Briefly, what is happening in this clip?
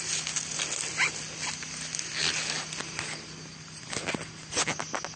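Footsteps rustling and crackling through dry leaf litter.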